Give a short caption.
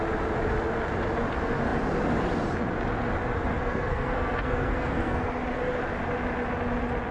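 Nakto F6 electric fat bike riding along a paved road: wind buffets the microphone throughout.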